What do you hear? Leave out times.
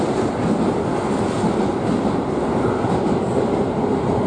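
Keio 9000 series electric train pulling into a station platform.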